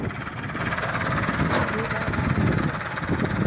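Tractor diesel engine running steadily, heard at close range beside the open engine bay.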